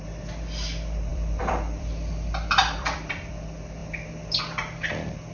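Pet birds chattering in short bursts of chirps and squawks, around one and a half, two and a half and four and a half seconds in, over a low steady rumble.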